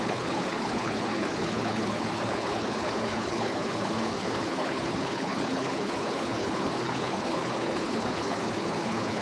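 Mountain stream running steadily, an even rush of water with no break.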